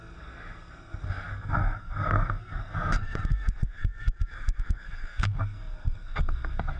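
Fishing boat under way: a low engine drone with rushing wind and water noise, which grows louder about a second in. Through the middle there is a quick run of sharp knocks and slaps.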